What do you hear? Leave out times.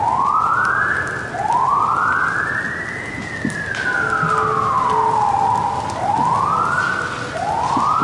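An emergency vehicle siren wailing in repeated sweeps.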